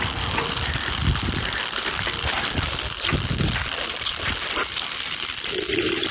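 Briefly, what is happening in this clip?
Water running from a park drinking-fountain spout.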